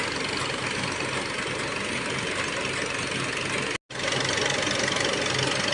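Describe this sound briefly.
Tractor's diesel engine running steadily under load as it powers a tube-well boring rig, with muddy water from the bore gushing out of the outlet pipe into a pool.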